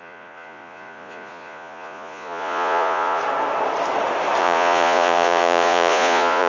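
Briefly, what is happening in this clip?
CN diesel freight locomotives sounding their air horn while approaching and passing.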